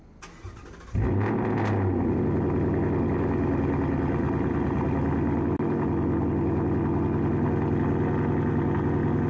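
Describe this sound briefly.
2018 Ford Mustang GT's 5.0 Coyote V8, uncorked with MBRP muffler deletes and an SR Performance X-pipe, cold-started.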